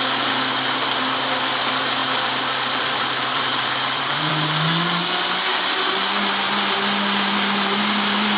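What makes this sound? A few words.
blender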